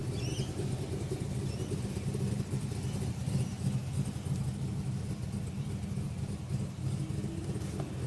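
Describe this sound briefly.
SS wagon's V8 engine idling steadily, a low even hum.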